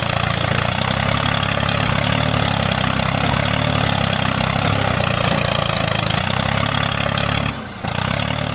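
Tractor engine running steadily at a low, even idle-like pace, with a brief dip in level about seven and a half seconds in.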